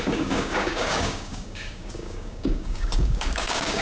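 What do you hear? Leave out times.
2017 National Treasures trading-card boxes being handled and unwrapped.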